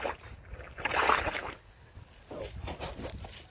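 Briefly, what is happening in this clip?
A child blowing into the neck of a big water-filled rubber balloon held overhead.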